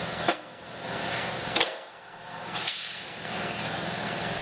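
Pistol-type pneumatic pop-rivet gun setting rivets in sheet steel: two sharp snaps about a second and a half apart as the rivet mandrels break off, then a short hiss, over a steady machine hum.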